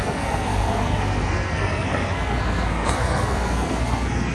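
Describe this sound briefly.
City street ambience: a steady traffic rumble.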